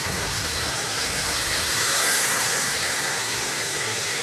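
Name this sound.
go-kart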